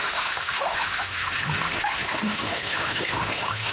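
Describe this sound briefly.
Water running steadily from a hose into plastic washbasins while dishes are washed by hand, with a few sharp clinks of dishes.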